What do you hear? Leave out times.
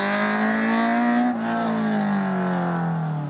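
Toyota AE86 Sprinter Trueno's 4A-GE four-cylinder engine revving hard under throttle.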